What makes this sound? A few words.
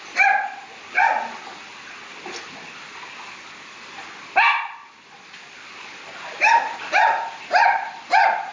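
dog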